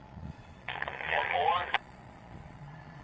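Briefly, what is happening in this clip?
An EMD MP15 diesel switcher's engine rumbles as the locomotive moves away.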